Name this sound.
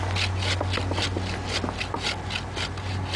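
hand saw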